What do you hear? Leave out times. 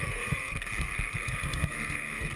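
Motocross motorcycle engines running hard and revving up and down, with wind buffeting the microphone. The engines are towing skiers on ropes over a snowy race track.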